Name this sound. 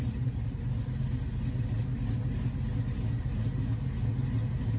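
car engine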